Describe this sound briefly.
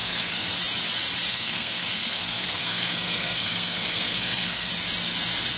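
Glassworking bench torch flame hissing steadily and loudly.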